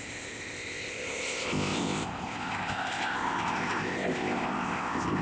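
Wind buffeting the microphone: a rough, rumbling rush that gets much louder about one and a half seconds in.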